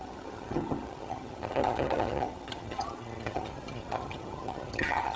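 Light, scattered taps and clicks of a paintbrush against a watercolour palette and water jar while paint is loaded and splashed onto wet paper.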